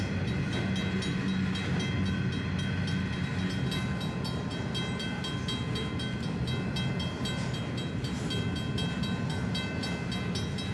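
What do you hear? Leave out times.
Coal train hopper wagons rolling past on the rails.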